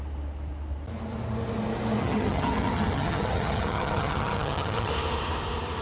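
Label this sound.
truck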